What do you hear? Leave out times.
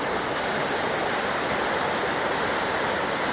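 Mountain river rushing over rocks.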